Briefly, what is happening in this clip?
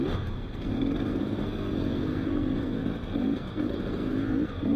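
Dirt bike engine, heard from on the bike, revving up and dropping back over and over as it is ridden along a rocky woods singletrack.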